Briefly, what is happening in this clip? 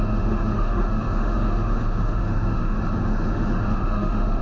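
Snowmobile engine and track running at a steady cruising speed, a constant low rumble with a high whine that rises and falls slightly with the throttle.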